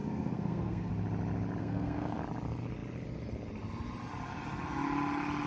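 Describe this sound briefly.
Cars accelerating hard away along a road one after another.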